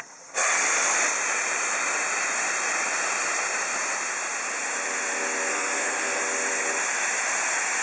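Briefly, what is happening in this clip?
Blowdown of a 1909 Stanley Steamer Model R boiler.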